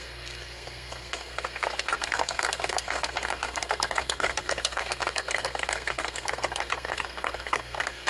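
A small group of people clapping, starting about one and a half seconds in and thinning out near the end.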